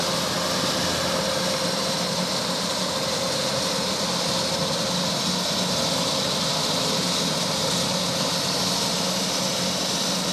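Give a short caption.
Kubota DC-105X combine harvester's diesel engine running steadily as the machine cuts rice.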